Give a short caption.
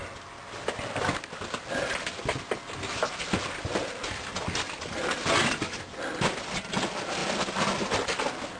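Footsteps crunching and scuffing over the loose rock and gravel floor of an old mine tunnel, with irregular clicks of stones and rustling gear.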